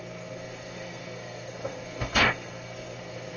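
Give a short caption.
Steady hum of a running kitchen appliance.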